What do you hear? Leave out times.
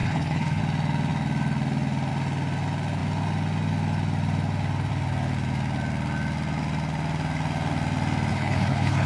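Pasquali 425 compact 4x4 tractor's engine running steadily under load while its PTO drives a Maschio rotary tiller through the soil.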